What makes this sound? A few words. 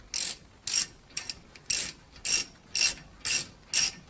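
ratchet wrench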